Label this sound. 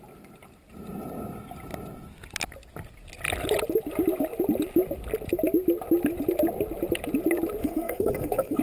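underwater bubbles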